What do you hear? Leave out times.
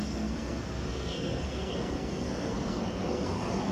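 A motor vehicle driving past.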